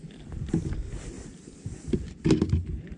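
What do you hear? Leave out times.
Low rumbling wind and handling noise on the microphone, with a few sharp clicks and knocks.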